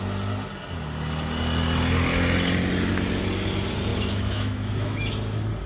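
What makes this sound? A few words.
vehicle engine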